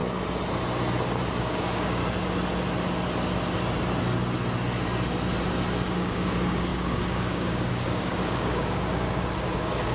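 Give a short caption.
The propeller and four-cylinder Lycoming O-320 engine of a 1980 Cessna 172N run steadily, heard from inside the cockpit as a loud, even drone.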